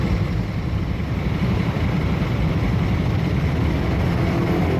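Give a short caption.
Steady road and vehicle noise recorded while travelling along a city street.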